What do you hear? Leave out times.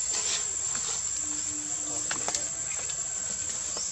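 Outdoor ambience: a continuous high-pitched steady whine over a low background hiss.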